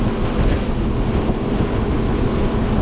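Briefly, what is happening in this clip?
Motorboat running at speed: a steady engine drone under the rush of water and spray along the hull, with wind buffeting the microphone.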